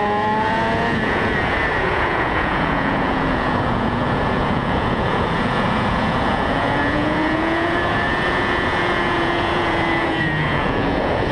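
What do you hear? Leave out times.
Kawasaki ZX-6R sportbike's inline-four engine at speed on a race track, heard from an onboard camera under heavy wind noise.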